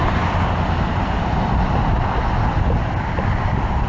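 Steady rumble of traffic on a nearby highway, mixed with wind on the microphone.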